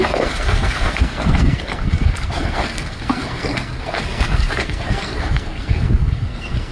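Dog pawing and splashing in a shallow stream, digging at a chunk of concrete on the streambed, with repeated irregular sloshes and slaps of water. Wind rumbles on the microphone throughout.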